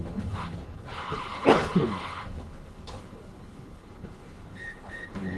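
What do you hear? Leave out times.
Inside a stopped tram.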